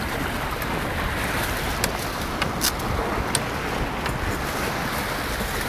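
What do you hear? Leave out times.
Wind buffeting the microphone and water rushing past the hull of a sailboat running under spinnaker, steady throughout, with a few short sharp clicks and knocks on deck.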